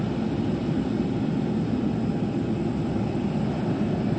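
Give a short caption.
Jet aircraft turbine engines running on an airport apron: a steady, loud rumble with a constant high whine.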